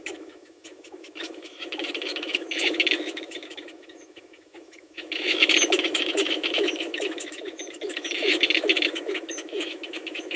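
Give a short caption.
Cinnamon bittern chicks giving faint bursts of rapid, ticking chatter from the nest.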